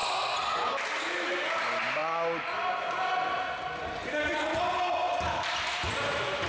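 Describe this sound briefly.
A basketball being dribbled and bounced on an indoor court during live play, with voices calling out, all echoing in a large sports hall.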